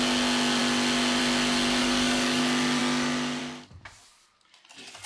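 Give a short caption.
Cordless DeWalt jigsaw cutting a stone-composite-core vinyl floor plank.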